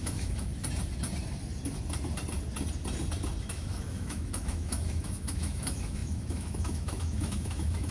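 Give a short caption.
Freight train gondola cars rolling past: a steady low rumble of steel wheels on rail, with repeated clicking and clacking as the wheels cross the rail joints.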